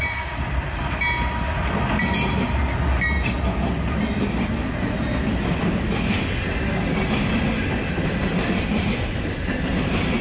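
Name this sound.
freight train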